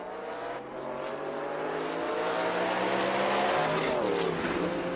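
Car engine accelerating: the revs climb steadily for about four seconds, dip briefly at a gear change about four seconds in, then fall away near the end.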